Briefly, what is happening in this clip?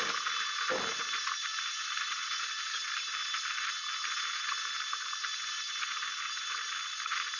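Steady faint high hiss with a thin steady whine in it, and a few light clicks and taps from wires being handled at the stepper drivers in a CNC mill's electrical cabinet.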